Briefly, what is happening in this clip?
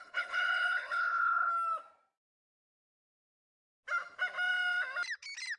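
Domestic canary singing long rolling trills and fast chopped runs of high repeated notes.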